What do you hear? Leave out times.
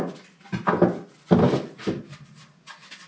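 Pine boards and drawer parts being set down and knocked together on a wooden workbench: a dozen or so separate wooden knocks, irregularly spaced.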